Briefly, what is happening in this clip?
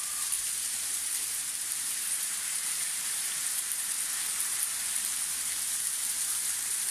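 Small hailstones and rain falling steadily on concrete paving slabs and gravel, a dense even hiss of many tiny impacts.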